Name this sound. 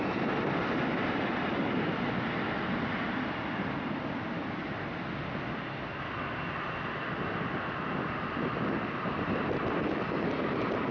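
jet engine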